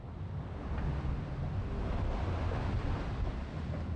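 Surf washing on the shore, a steady rushing noise, with wind rumbling on the microphone.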